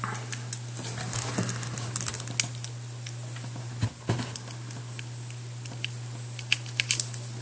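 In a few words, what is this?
lock pick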